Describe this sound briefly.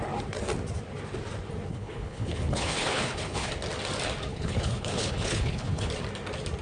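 Folded banana-leaf petals rustling and crinkling under the fingers as they are pressed and pinned to a foam form.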